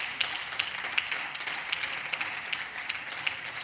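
A small group of seated deputies applauding, with many hand claps blending into a steady, even sound.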